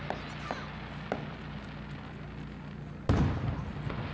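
Aerial firework shells bursting: three short sharp cracks in the first second and a half, then a loud deep boom about three seconds in that rumbles and fades over about a second.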